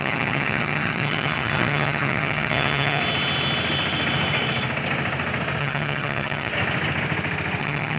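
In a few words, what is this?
tractor engine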